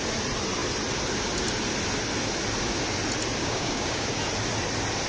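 A waterfall's water falling and rushing, loud and steady without a break.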